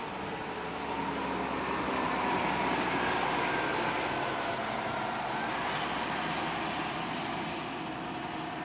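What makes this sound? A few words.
bus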